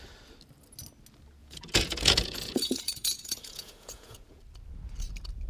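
Metal lure hardware jangling and clicking as a bucktail is handled and unclipped from a wire leader: spinner blade, treble hooks and snap rattling together. The clatter is densest and loudest from about two seconds in, with scattered single clicks around it.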